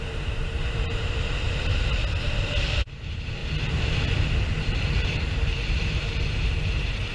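Wind noise buffeting the microphone of a camera on a paraglider in flight: a steady deep rush with a hiss above it. It drops out sharply and briefly about three seconds in, then carries on.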